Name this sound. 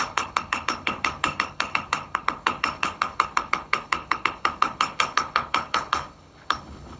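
metal container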